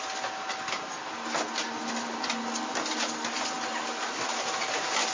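Scratchy clicking and fluttering of fledgling birds flapping their wings and scrabbling on the enamel of a bathtub, over a steady faint hum.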